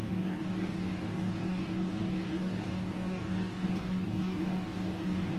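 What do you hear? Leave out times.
Steady cabin drone of a jet airliner in flight, with a constant low hum under it.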